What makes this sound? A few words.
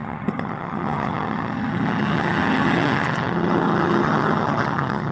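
mechanical noise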